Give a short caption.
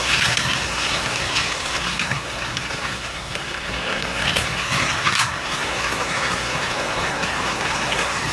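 LEGO toy train running on plastic track, its motor whirring and its wheels clattering steadily, with a few sharp clicks.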